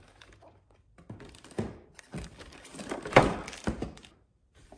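Cardboard packaging handled by hand while a boxed toy set is unpacked: scattered knocks, taps and scrapes of cardboard, with the loudest thunk about three and a half seconds in.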